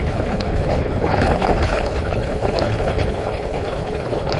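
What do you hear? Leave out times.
Bicycle riding on a paved path: steady tyre and wind noise with scattered sharp rattles and knocks as the bike goes over bumps, picked up by a handlebar-mounted camera.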